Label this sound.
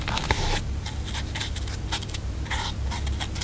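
paper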